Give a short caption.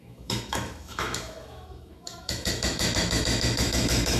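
A metal ladle knocking and scraping against the inside of an aluminium pressure cooker as cooked rice is turned over. A few separate knocks come first.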